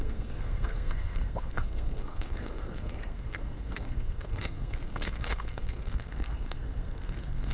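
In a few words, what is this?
fish splashing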